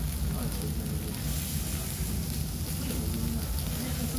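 Beef steak and vegetables sizzling steadily on a hot steel teppanyaki griddle.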